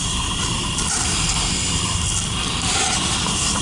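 A thick cardboard page of a children's board book being turned by hand: two short, soft brushing sounds, about a second in and about three seconds in, over faint room hiss.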